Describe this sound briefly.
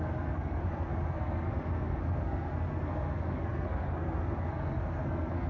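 Steady drone inside an airliner cabin in flight: engine and airflow noise with a strong low hum.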